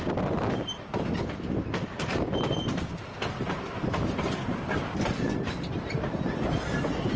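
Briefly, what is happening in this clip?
Narrow-gauge steam train running, heard from an open coach: a steady rumble of the cars under irregular clicking of the wheels over rail joints. A few brief, faint wheel squeals come as the train rounds a curve.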